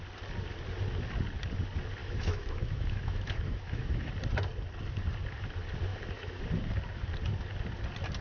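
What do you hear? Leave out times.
Wind buffeting the microphone of a camera riding along on a mountain bike at speed on a dirt track, with steady tyre noise and many short clicks and rattles from the bike over the bumps.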